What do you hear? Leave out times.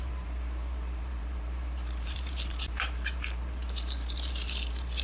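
Unboxing handling sounds.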